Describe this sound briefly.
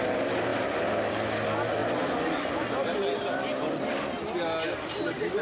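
Engines of several Renault Clio rallycross cars running as the pack drives through the wet, muddy section.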